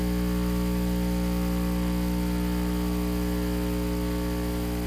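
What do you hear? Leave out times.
Steady electrical mains hum, a low drone with a row of overtones that does not change.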